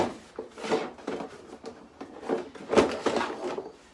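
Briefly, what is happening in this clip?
Hollow plastic knocks, rattles and scraping from a lawnmower's plastic grass box being turned over and pulled at by hand.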